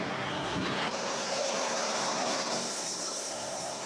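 Highway traffic passing close by: a steady rush of tyre and engine noise. About a second in, the hiss of a passing vehicle swells, then fades again before three seconds.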